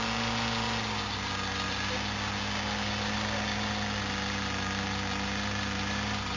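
Small off-road 4x4's engine running hard at steady revs as it sits bogged in mud, the pitch dipping slightly about a second in and then holding.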